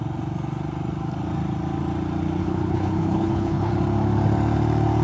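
Royal Enfield Himalayan's single-cylinder engine pulling in first gear, its level building slowly, then easing off just before the end.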